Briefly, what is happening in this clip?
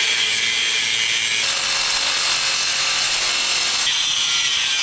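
Reciprocating saw cutting steadily through a tube on a cast-aluminium intake manifold.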